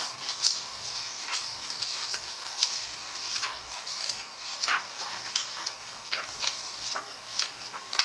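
Pages of a thick glossy magazine being turned by hand: a quick, irregular run of papery swishes and crinkles, a dozen or so through the stretch.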